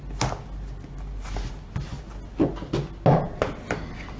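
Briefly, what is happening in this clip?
Sleeved playing cards handled on a tabletop: scattered light taps and soft rustles as opening hands are drawn and sorted.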